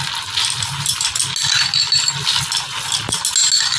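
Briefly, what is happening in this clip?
Metal spoon scraping and clinking against a glass bowl as sugar is scooped and poured into a pan of simmering mango curry.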